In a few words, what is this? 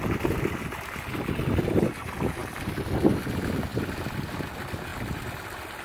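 wind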